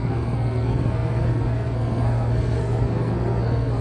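Steady low hum of a stationary WMATA 7000-series Metro train's on-board equipment, over a constant background rumble, unchanging throughout.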